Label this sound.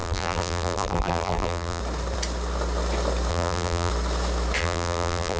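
handling noise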